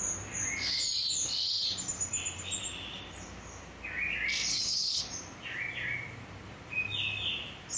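Calandra lark singing: a run of short, varied, high-pitched chirping and twittering phrases with brief pauses between them.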